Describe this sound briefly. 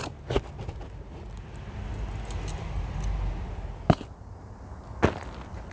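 Hand gardening work.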